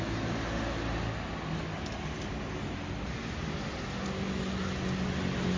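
Road traffic: a steady low engine rumble and road noise, with one engine's note coming in about three and a half seconds in and growing louder near the end.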